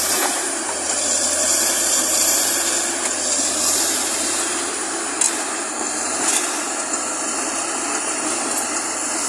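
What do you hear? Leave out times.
Hyundai crawler excavator running steadily under working load while its bucket digs rocky soil.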